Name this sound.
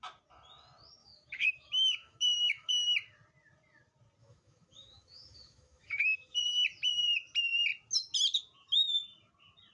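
magpie-robin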